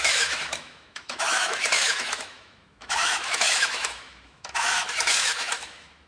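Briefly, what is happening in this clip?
Cordless rebar tying machine tying rebar crossings with wire.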